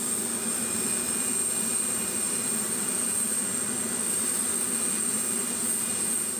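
Aircraft turbine running steadily: a constant high whine over a lower drone.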